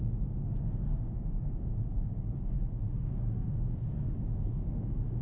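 Inside the cabin of a Jaguar XF 3.0 V6 diesel on the move: a steady low rumble of engine and road noise at an even cruising speed.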